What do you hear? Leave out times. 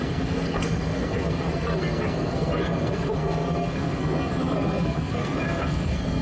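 A rake of heritage passenger coaches rolling past, a steady rumble of wheels on rail with repeated clicks as the wheels cross rail joints. Now and then a brief, thin wheel squeal.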